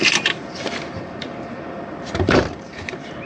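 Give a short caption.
A Ryobi ONE+ brushless cordless driver runs in bolts on the engine's timing cover in short trigger pulses, in two groups.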